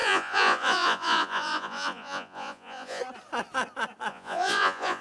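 Young men bursting out laughing together, loud, rapid pulses of laughter with voices overlapping.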